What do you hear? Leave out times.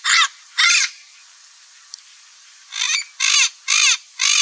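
Parrot calling: short, high calls repeated in three bouts of four or five, with brief pauses between the bouts.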